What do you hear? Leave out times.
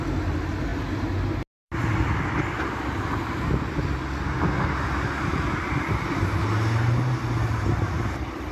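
City bus and road traffic running.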